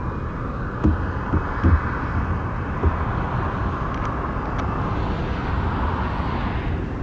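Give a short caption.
Distant jet engines of an Airbus A319 moving along the runway.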